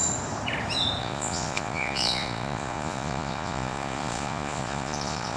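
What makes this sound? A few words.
bird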